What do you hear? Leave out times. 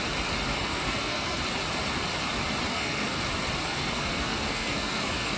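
Stream water pouring over a low concrete weir: a steady, loud rush of falling and churning white water.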